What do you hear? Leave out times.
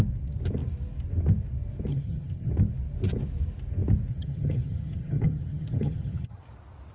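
Inside a Subaru driving in rain.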